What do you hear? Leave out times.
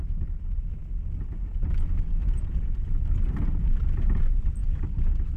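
Steady low rumble of a moving road vehicle, with scattered knocks and bumps.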